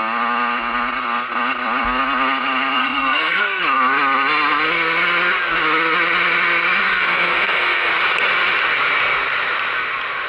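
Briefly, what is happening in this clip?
Dirt bike engine running under throttle while being ridden.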